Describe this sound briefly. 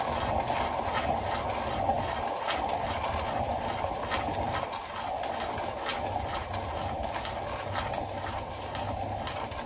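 Paint-pouring spinner turning a canvas, a faint steady whir with a patter of small clicks.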